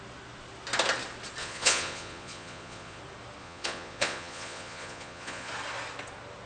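Metal baking trays being slid onto the runners of a stainless-steel tray rack: a few sharp clanks, the loudest about one and a half seconds in and two more about three and a half seconds in, then a scraping slide of a tray near the end.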